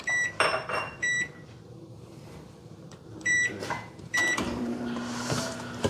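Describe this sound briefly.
Microwave oven keypad beeping as buttons are pressed: three short beeps, a pause, two more, a pause.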